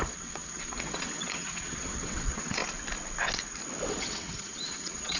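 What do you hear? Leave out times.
A steady, high-pitched insect drone.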